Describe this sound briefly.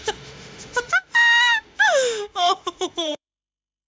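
A young woman laughing hard.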